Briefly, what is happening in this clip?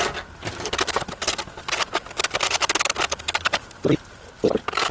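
Clanks, knocks and scrapes of rusty metal fireplace-screen parts being handled and taken apart.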